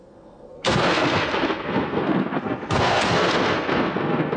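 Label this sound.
gunshot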